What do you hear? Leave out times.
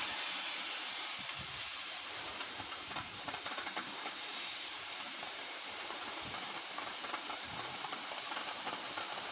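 CNC cutting torch cutting through 50 mm steel plate.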